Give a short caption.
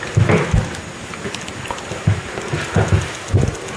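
Footsteps of someone walking across a hard floor.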